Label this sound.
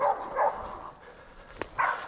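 dog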